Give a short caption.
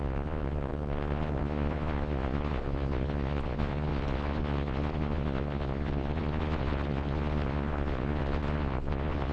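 Steady wind rush over an action camera's microphone on a moving motorcycle, with the motorcycle running underneath.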